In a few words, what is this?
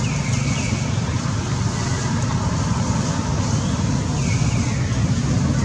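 ambient noise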